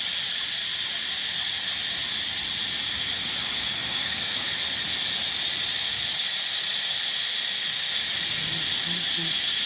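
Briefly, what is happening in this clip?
Steady high-pitched drone of tropical insects, an unbroken hiss-like chorus that holds at one level.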